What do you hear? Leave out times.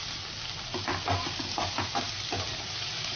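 Chopped squid tentacles sizzling in hot oil with onion and garlic in a frying pan, just added.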